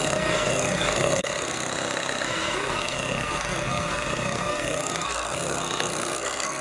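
Electric hand mixer running steadily, its twin beaters whipping a thick cream in a glass bowl. The motor's sound drops a little in level about a second in.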